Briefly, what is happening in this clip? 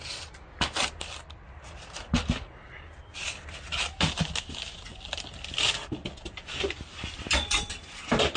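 A homemade chain-reaction machine running: a tennis ball rolls and drops along a wooden rail and a paper chute, setting off a string of irregular knocks, clatters and taps.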